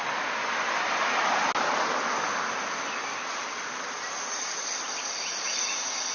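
A car driving past on the street, its tyre and engine noise swelling to a peak about one and a half seconds in and then fading away.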